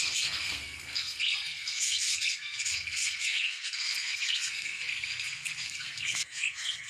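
A colony of zebra finches calling, many short calls overlapping continuously.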